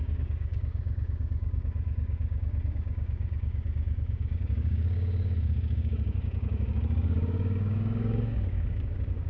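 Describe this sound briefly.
Yamaha XT1200Z Super Ténéré's parallel-twin engine running under way.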